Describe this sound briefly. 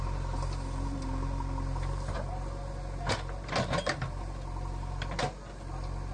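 JCB 3DX backhoe loader's diesel engine running steadily under load while the backhoe digs and dumps soil. Several sharp knocks come from the digging.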